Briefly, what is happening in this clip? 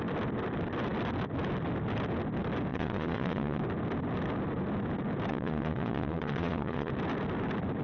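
Loud, steady wind noise buffeting the microphone of a camera on a bicycle descending a mountain road at speed.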